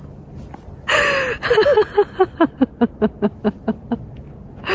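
A woman laughing: a burst about half a second in, then a run of short "ha" pulses, about six a second, fading away.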